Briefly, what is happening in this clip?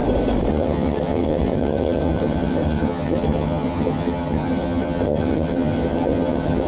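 Week-old blue tit nestlings begging.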